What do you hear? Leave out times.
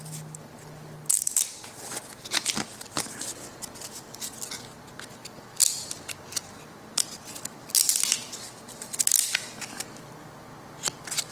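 Trading cards being handled, with short sharp paper snaps and flicks.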